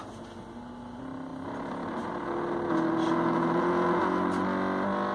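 NEMA 17 stepper motor running under GRBL from an Arduino CNC shield, whining with several pitched tones that jump to new pitches every second or so as the step rate changes. It gets louder about one and a half seconds in.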